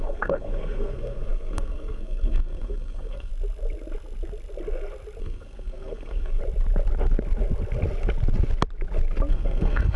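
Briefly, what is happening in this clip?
Muffled underwater water sound heard through a submerged GoPro housing.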